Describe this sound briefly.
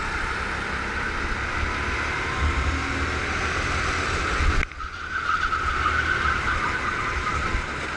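Go-kart engine running at speed on track, its note rising and falling as the kart brakes and accelerates through the corners, with a low rumble of wind on the onboard camera's microphone.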